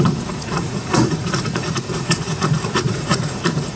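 Small clicks and ticks of a wire being pushed into a plastic DIN-rail screw terminal block and handled, with one sharper click about a second in.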